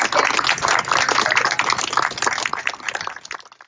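Applause from a small group of people, the hand claps thinning out and stopping about three and a half seconds in.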